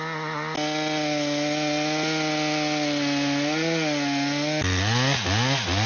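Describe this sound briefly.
Stihl MS 881, a 121 cc two-stroke chainsaw with a 41-inch bar, cutting through a large log at full throttle, its engine note dipping under load as the chain bites.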